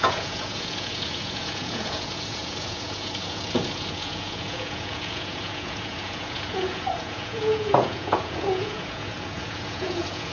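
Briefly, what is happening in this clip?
Hot liquid sizzling and bubbling in a stainless steel pot on a gas stove.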